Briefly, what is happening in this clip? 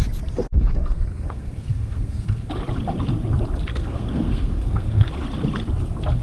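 Stand-up paddleboard being paddled across open water: water washing along the board with paddle strokes, under a heavy wind rumble on the board-mounted camera's microphone.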